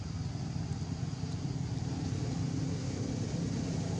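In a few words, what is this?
wind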